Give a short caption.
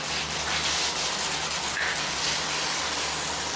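Garden hose spraying water onto a dog's coat and splashing on wet asphalt, a steady hiss.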